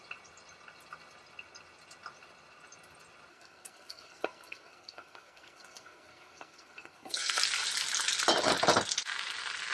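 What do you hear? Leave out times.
Meat frying in a nonstick frying pan: a faint covered crackle with scattered pops.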